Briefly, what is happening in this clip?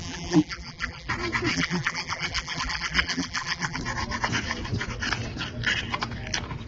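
Toothbrush bristles scrubbing a schnauzer's teeth in a quick run of faint, short back-and-forth strokes.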